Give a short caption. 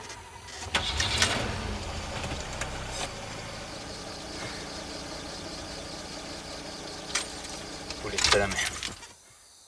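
Old pickup truck's engine being started.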